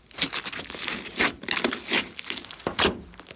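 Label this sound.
slime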